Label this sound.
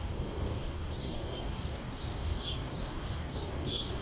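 canary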